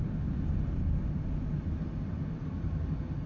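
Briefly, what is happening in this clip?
A car driving slowly on city streets: steady low engine and tyre rumble, with no distinct events.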